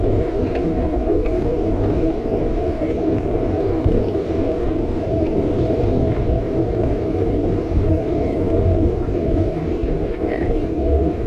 Old Lock near Houtrustweg, Den Haag - hydrophone rec underneath the lock
Mic/Recorder: Aquarian H2A / Fostex FR-2LE
The Hague, The Netherlands, 29 April 2009, 18:40